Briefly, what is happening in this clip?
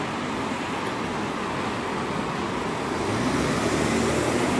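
Road traffic noise, with a 2014 NovaBus LFS articulated hybrid city bus (Cummins ISL9 diesel, Allison EP 50 hybrid drive) approaching.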